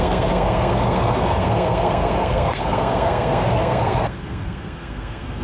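A steady rushing noise with one sharp click about two seconds in, a small knife slicing through a carrot onto a stone cutting board. The rushing cuts off abruptly about four seconds in, leaving a low hum.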